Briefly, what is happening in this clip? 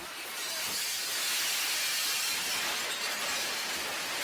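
A room and its contents shaking in the magnitude-9 2011 Tōhoku earthquake.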